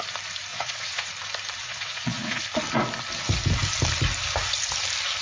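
Sliced onions sizzling in hot oil in a nonstick pan over a high flame, a steady hiss. From about halfway through, a wooden spatula stirs them, scraping and knocking against the pan.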